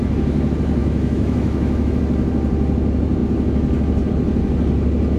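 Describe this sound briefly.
Steady low drone of the Taihua ferry's engines and machinery running, a deep hum with a few faint steady tones above it.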